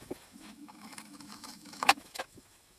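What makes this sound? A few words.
clinking objects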